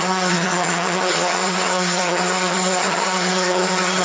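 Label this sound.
power tools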